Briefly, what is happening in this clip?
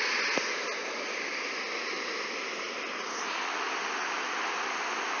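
Steady rushing of a 30-foot waterfall spilling over a rock ledge into a creek pool.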